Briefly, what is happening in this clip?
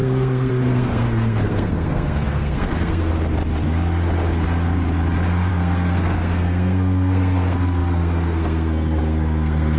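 Arctic Cat 1100 Turbo snowmobile engine running under way at speed, its pitch rising and falling a few times as the throttle changes, with a rushing hiss of wind and track over it.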